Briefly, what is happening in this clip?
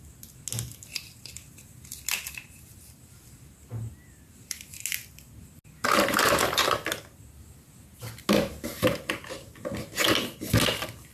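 Plastic toy fruit and vegetable pieces clattering and rustling as they are handled in a cardboard box, with tearing sounds as their velcro-joined halves are pulled apart. There are short bursts.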